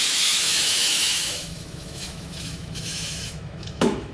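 Aerosol can of brake cleaner spraying in a long hiss onto greasy oil lines, stopping about one and a half seconds in. After that there is quieter handling noise, and one sharp clunk near the end.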